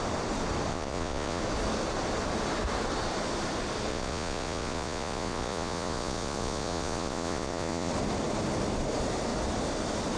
壯圍鄉東港村, Yilan County - In the beach
In the beach, Sound of the waves
Zoom H6 MS+ Rode NT4
26 July 2014, ~13:00